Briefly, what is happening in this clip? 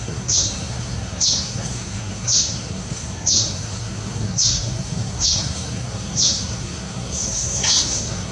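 Tropical forest insects and birds.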